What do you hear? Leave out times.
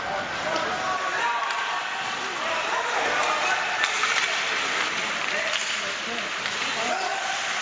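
Ice hockey game sound in a rink: skates scraping, sticks and puck clacking, and spectators' voices and shouts.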